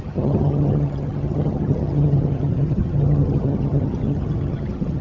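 Rolling thunder rumbling over steady rain, swelling about half a second in and easing off toward the end.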